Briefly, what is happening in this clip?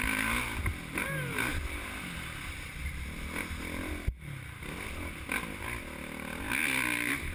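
Dirt bike engine under hard riding, its pitch rising and falling again and again as the throttle opens and closes and the gears change.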